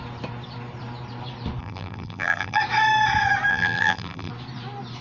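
A rooster crowing once, about two and a half seconds in, one long call of about a second and a half.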